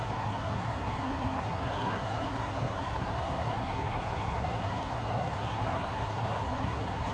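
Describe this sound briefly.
Fire truck's diesel engine running steadily on scene, a continuous drone with a low rumble underneath.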